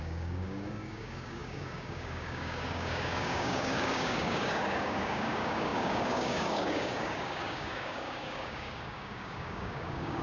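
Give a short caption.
Track cars passing at speed on a circuit, including the Evotech-tuned Audi RS6: engines revving and several fly-bys that rise and fall in pitch.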